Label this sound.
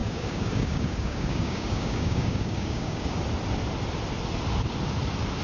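ocean surf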